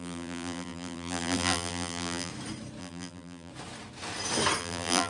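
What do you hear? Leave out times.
Metal parts clinking and clattering against one another in three loud bursts over a steady workshop hum.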